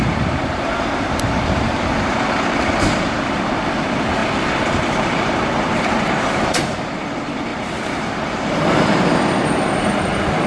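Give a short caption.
Volvo FL fire engine's diesel engine running as it pulls out.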